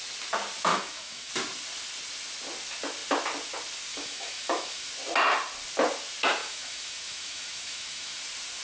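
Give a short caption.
Jars and cans being pulled off pull-out pantry shelves by a toddler: scattered clinks and knocks of containers against the shelving and the wooden floor.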